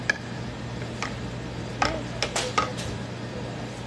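Metal kitchenware clinking: a series of short, sharp clinks, most of them bunched between two and three seconds in, over a steady low hum.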